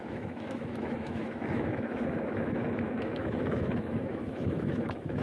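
Mountain bike rolling along a trail: wind buffeting the microphone and tyre noise, building over the first couple of seconds, with a few sharp clicks and rattles.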